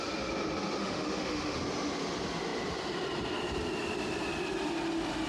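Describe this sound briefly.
London Underground Jubilee line 1996 Stock train braking into the platform.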